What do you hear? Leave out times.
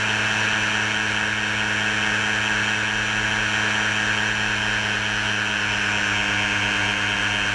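Paramotor engine and propeller running at a steady speed in flight, a constant droning hum that holds the same pitch throughout.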